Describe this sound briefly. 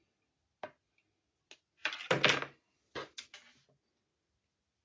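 Handling knocks.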